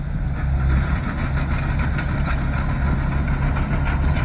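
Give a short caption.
Bulldozer's heavy diesel engine running steadily.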